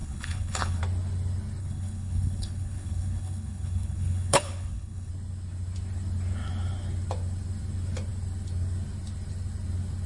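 Light metallic clicks from a Continental O-200's valve spring, retainer and keepers as the spring is held compressed with a lever tool to seat the keepers. There is one sharp click a little before midway. A steady low hum runs underneath.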